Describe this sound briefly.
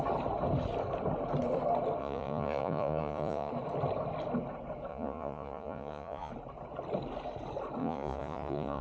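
Water rushing and splashing along a fishing kayak's hull as it is paddled downwind through choppy sea, rising and falling with the waves.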